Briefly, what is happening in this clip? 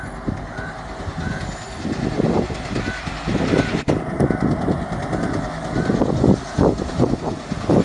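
ALCO-type WDM-series diesel locomotive running as it slowly hauls a passenger train toward the listener.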